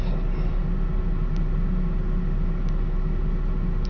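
A steady low background rumble with a faint hum, even throughout, in a pause with no speech.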